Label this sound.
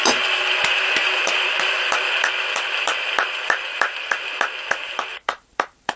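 clapping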